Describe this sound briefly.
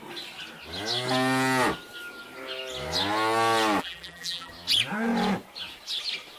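Cows mooing over and over.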